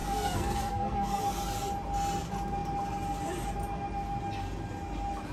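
Interior noise of a C651 MRT train carriage on the move: a continuous low rumble from the running gear with a steady high-pitched whine that fades out near the end.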